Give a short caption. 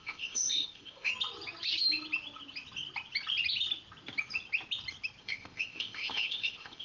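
A flock of European goldfinches twittering together: a dense, unbroken chatter of quick high chirps and trills, with sharper call notes mixed in.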